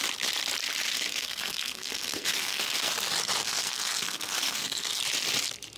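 Clear plastic bag crinkling as a lens hood is worked out of it by hand, with one sharp click about two seconds in. The crinkling stops shortly before the end.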